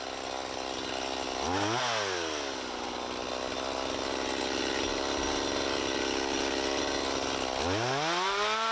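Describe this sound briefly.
Two-stroke chainsaw limbing a felled conifer.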